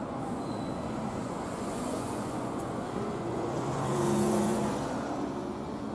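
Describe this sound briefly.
City street traffic: a steady rumble of road noise.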